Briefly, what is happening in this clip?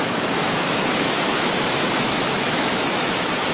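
Night insects, crickets among them, chirping steadily: a fast, even high chirp over a soft hiss of other insects.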